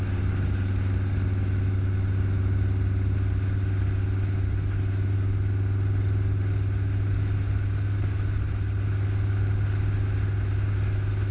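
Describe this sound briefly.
Motor vehicle engines running steadily at road speed, with road and wind noise.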